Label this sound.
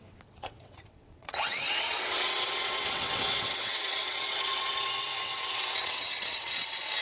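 angle grinder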